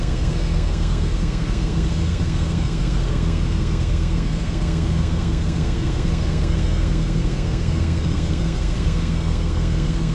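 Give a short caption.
Helicopter in flight: a steady rotor and turbine drone with a constant high whine.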